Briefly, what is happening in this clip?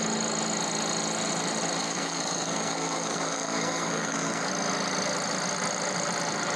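Milling machine spindle running.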